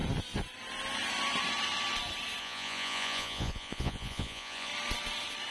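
Handheld angle grinder with a thin cut-off disc cutting and grinding stainless steel tube: a steady, hissing grind over the motor's held whine. A few light knocks come about two-thirds of the way through.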